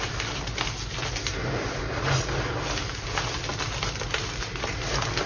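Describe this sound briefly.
Hands pressing and raking through a pile of crushed Grit Grip gym chalk: soft crunching with many small irregular crackles of chalk crumbs, over a faint low hum.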